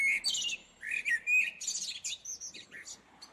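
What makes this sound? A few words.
bird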